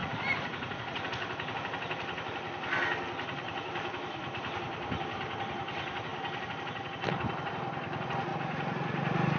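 A motorcycle engine passing close by: it grows louder from about seven and a half seconds in, is loudest near the end, then fades away.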